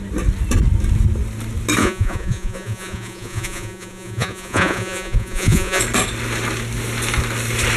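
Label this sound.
digging bar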